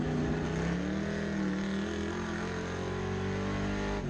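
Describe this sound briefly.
Race truck's engine heard from inside the cockpit at racing speed, its pitch climbing as it accelerates and dropping off sharply each time it lifts, again and again through the laps, over steady wind and road noise.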